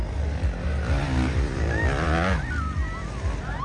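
Motocross dirt bikes racing past, one engine revving up with a rising pitch about a second in and dropping away after about two and a half seconds.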